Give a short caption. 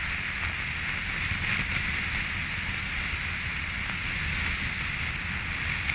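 Yamaha FJR1300 motorcycle on the move: steady wind rush on the microphone over a low drone of engine and tyres on a wet road.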